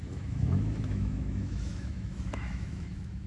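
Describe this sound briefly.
Acura's engine idling steadily, heard from inside the cabin as a low rumble while the car waits in a queue.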